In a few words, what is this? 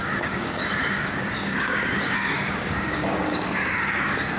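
crow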